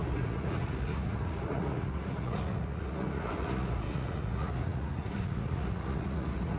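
Steady, deep rumble of a rocket liftoff played through an immersive show's loudspeakers.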